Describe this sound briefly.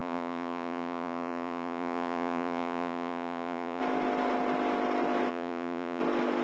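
Motorboat engine running steadily at towing speed, over the rush of wake water and wind.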